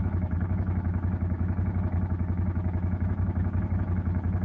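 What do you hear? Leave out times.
CF Moto 850 quad's engine running at steady revs while the quad is ridden, the note holding almost constant.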